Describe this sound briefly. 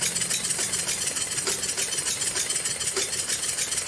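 Model Mery Explosive engine, a double-acting engine converted to run on coal gas, starting up and running at slow speed.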